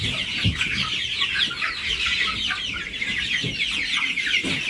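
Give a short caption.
A flock of young white chickens cheeping and clucking, with many short, high calls overlapping without a break.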